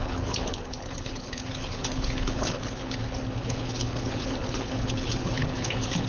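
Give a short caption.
Tap water running into a stainless-steel sink.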